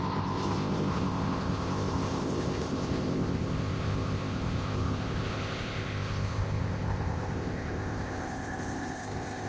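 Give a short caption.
Racing kart engine running hard around the track, heard from onboard; its pitch rises and falls gently as the kart speeds up and slows for corners.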